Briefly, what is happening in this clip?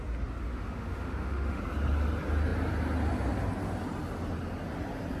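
Road vehicle noise.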